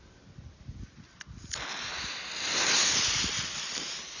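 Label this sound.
firework fuse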